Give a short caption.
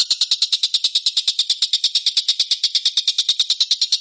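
Oriental dollarbird (tengkek buto) giving a rough, close-set rattling call.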